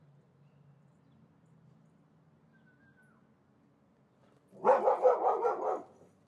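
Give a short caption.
A dog barking.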